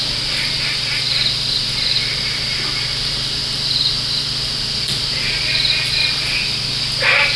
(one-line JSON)
{"title": "埔里鎮桃米里, Nantou County - Mountain night", "date": "2015-04-28 23:49:00", "description": "Birdsong, Frogs chirping", "latitude": "23.94", "longitude": "120.92", "altitude": "503", "timezone": "Asia/Taipei"}